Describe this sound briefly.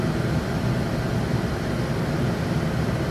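Steady airflow noise and engine drone inside a jet's flight deck at cruise altitude.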